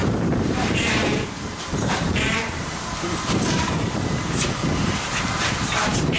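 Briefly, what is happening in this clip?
A steady low rumble throughout, with voices talking in the background.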